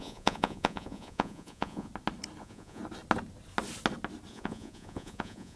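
Chalk writing on a chalkboard, faint: a string of short, irregular taps and scratches as the letters are formed, with a longer scrape about three and a half seconds in.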